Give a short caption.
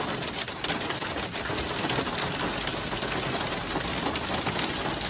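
Heavy rain mixed with hail pelting down, a dense, steady hiss of countless small impacts.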